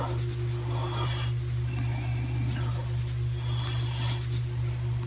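Blue pencil scratching across drawing paper in short runs of quick sketching strokes, over a steady low hum.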